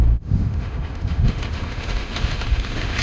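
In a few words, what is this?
wind noise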